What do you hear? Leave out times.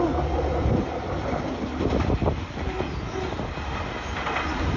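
Diesel locomotive approaching.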